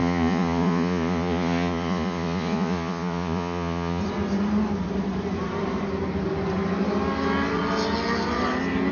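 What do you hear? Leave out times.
A pack of 600 micro sprint cars racing on a dirt oval, their 600cc motorcycle engines running hard. Several engine notes overlap and rise and fall in pitch as the cars pass by.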